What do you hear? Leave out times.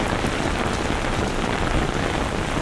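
Heavy downpour falling on paved streets and pavements: a steady, dense hiss of rain.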